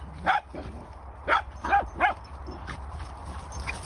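Dogs barking and yipping as they play-fight, about five short sharp barks in the first two and a half seconds, then quieter.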